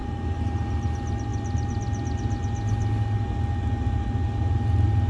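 Pit Boss portable pellet grill's fan and auger motor running steadily while the auger is primed to feed pellets into the firepot: a low hum with a steady whine over it. A quick run of high chirps comes in about a second in and lasts about two seconds.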